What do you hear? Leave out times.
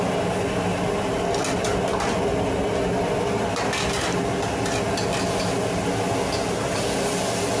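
Stir-frying in a wok over a commercial high-power gas wok burner.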